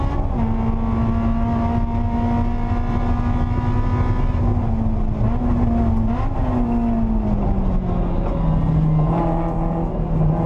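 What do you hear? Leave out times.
Honda S2000 race car's four-cylinder engine at racing speed, heard from inside the cockpit.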